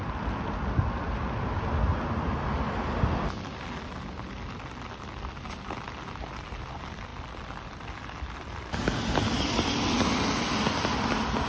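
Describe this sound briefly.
Heavy rain falling on a street: a steady hiss with a low rumble underneath.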